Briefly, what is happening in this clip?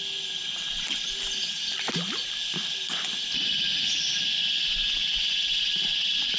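Steady, high insect chorus of trilling crickets.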